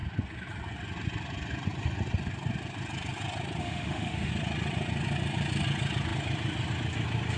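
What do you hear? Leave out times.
KAI CC201 diesel-electric locomotive hauling a passenger train as it approaches, its diesel engine growing steadily louder as it draws near, with a few short knocks along the way.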